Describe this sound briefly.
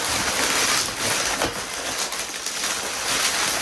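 Continuous, irregular rustling and crinkling of single-face corrugated cardboard wrapping and a plastic plant sleeve as a potted plant is pulled up out of a cardboard shipping box.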